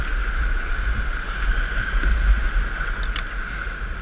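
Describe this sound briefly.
Floodwater rushing and churning through river rapids around a kayak, with occasional paddle splashes. It is picked up by a GoPro action camera worn by the paddler, so a heavy low rumble runs under it.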